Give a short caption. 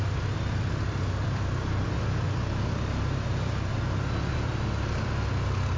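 A Can-Am 1000's V-twin engine running steadily, with a constant low engine note and road noise for the whole stretch.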